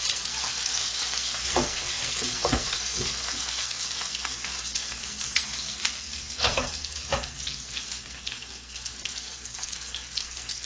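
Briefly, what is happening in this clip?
Frozen jumbo dumplings (wanggyoja) sizzling in oil in a frying pan, just flipped.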